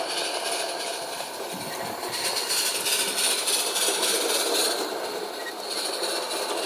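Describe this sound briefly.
Small metal wheels of a garden-railway goods train rolling along the track: a continuous rattling run that swells and eases as the wagons pass.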